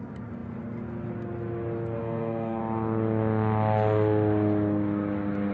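Jet airliner's engines heard from inside the cabin while the plane moves on the ground: a steady hum of several tones that swells to its loudest about four seconds in, the tones shifting in pitch around that point.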